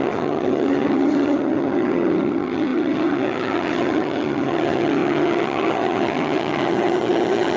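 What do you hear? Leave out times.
Super trucks racing on a dirt oval, their engines running hard at high revs. The engine pitch rises and falls as they power down the straights and lift through the turns.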